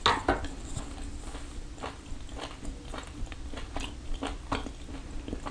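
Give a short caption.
A person chewing smoked oysters close to the microphone: many small irregular mouth clicks as he eats.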